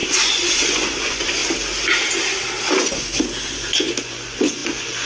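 Irregular soft knocks, footsteps and rustling of a person moving about a small room.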